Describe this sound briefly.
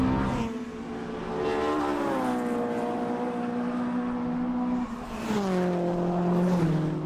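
Race car engines going past on the circuit one after another, each engine note dropping in pitch as it passes, with short rushes of air and tyre noise as they go by.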